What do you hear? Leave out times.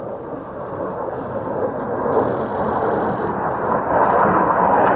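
Military jet's engine noise, a rushing sound that grows steadily louder as the aircraft approaches on a low pass.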